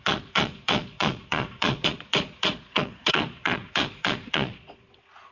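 Hammer striking a wooden door frame in quick, even blows, about three a second, stopping shortly before the end.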